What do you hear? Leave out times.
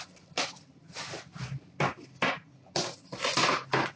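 Sealed box of trading cards being unwrapped and opened: a long run of irregular, sharp crackles and crinkles of plastic wrapping being torn off and crumpled, with clicks of the cardboard box being handled.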